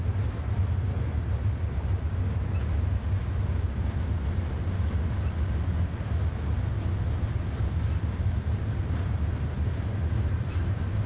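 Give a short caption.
Norfolk Southern freight train's open-top hopper cars rolling steadily past, a continuous deep rumble of steel wheels on the rails.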